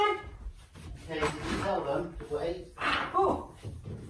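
Speech, much of it faint: a voice talking and calling out, stronger at the start and again a little after three seconds in.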